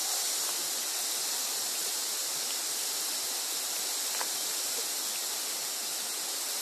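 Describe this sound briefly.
Steady hiss of the recording's own background noise.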